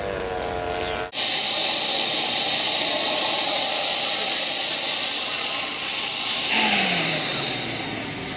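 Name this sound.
model aircraft engine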